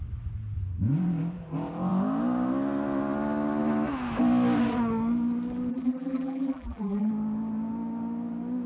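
Ford Escort RS1800 Mk2 rally car at full throttle on gravel, its engine rising through the gears as it approaches and loudest as it passes close by about four seconds in. A brief dip, a gear change or lift, comes about two seconds later, then the engine holds a steady note as it goes away.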